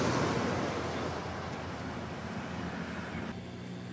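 Jet engine noise of a twin-engine airliner landing, a broad rushing sound that slowly fades over about four seconds. It cuts off suddenly near the end, and a low steady hum follows.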